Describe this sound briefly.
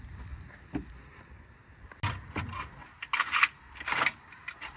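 Metal hand tools clinking and knocking against the exhaust manifold bolts as they are undone: a handful of short, scattered metallic clanks over a low background.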